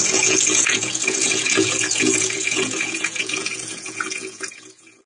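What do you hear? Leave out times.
Water running steadily from an outdoor tap in a thin stream, splashing onto the ground below.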